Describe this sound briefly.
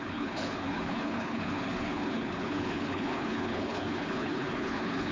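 Steady mechanical hum and hiss throughout.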